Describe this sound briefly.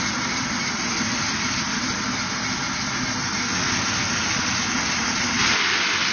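Robot's motor-driven grinding head sanding the edges of a stack of laminated furniture boards, a loud steady grinding noise.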